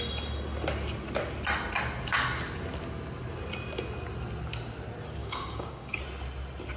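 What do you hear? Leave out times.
A baby monkey biting and chewing slices of raw guava.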